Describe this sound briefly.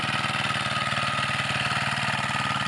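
Engine of a two-wheel hand tractor with cage wheels running steadily at an even speed while it works a flooded rice paddy.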